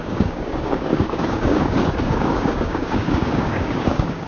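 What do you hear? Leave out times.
Fatbike riding noise: wind buffeting the microphone over the rumble of fat tyres rolling on packed snow, with the bike knocking and rattling over bumps throughout.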